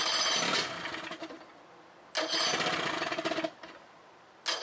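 2000 Johnson 25 hp two-stroke outboard being cranked in three short bursts of about a second each, turning over without catching, while its newly fitted second-hand ignition parts are being tested.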